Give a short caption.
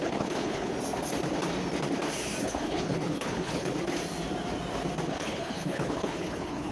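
Electric commuter trains at a platform. First one runs through at speed with rumbling and wheel clatter.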